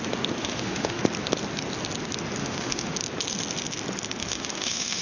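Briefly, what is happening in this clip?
Butter and thin potato slices sizzling on a hot flat stone over a wood fire, the fire crackling and popping with sharp clicks.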